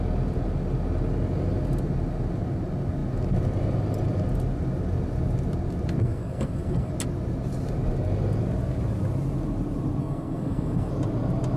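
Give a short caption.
A moving car's steady engine and tyre rumble, with a few brief sharp clicks scattered through it.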